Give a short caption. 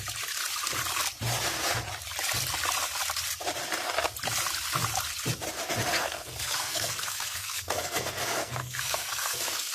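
Dried red dirt crumbling into a basin of water as hands break it apart, squeeze it and slosh the muddy water, in a continuous wet splashing that swells and falls irregularly with short crackles.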